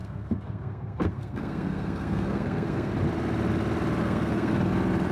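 Pickup truck engine running at idle, with a door shutting in one sharp knock about a second in; after it a louder, steady rumble and hiss fill in.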